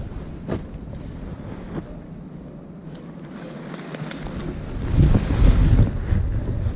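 Wind buffeting the microphone, a low rumbling that dies down briefly and then gusts loudest about five seconds in, with a few faint clicks.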